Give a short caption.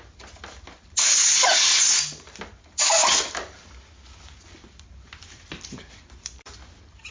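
Bursts of hissing compressed air from an air-compressor hose nozzle forced under a motorcycle's rubber handlebar grip, to break its glue so the grip comes off. Four blasts.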